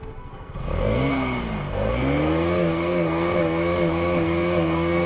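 KTM Duke 200's single-cylinder engine, in first gear, idling briefly, then revved sharply about half a second in. It dips back, climbs again, and holds at a steady high rev with a slight waver.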